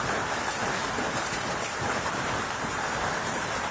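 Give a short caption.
Hail and heavy rain pelting down, a dense steady hiss full of small impacts as the stones strike water and hard outdoor surfaces.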